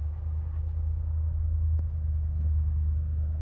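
A steady low rumble, with a faint click about one and a half seconds in.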